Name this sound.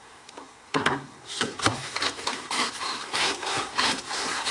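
hand pump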